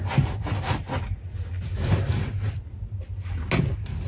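Soft, irregular rustling and scraping of soil as a gloved hand pushes and pats substrate in around a potted plant, with one sharper click near the end.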